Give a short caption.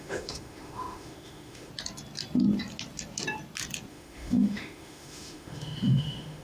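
Pomegranate rind cracking and tearing as gloved hands pull the scored fruit apart. Scattered crisp crackles and snaps come as the segments split open and the arils loosen.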